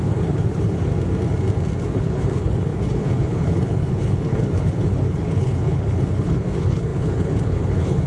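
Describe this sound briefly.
Cabin noise of an Embraer 195 airliner on its takeoff roll and lift-off: the GE CF34-10E turbofan engines at takeoff power make a loud, steady rumble mixed with runway and airflow noise, with a faint steady hum above it.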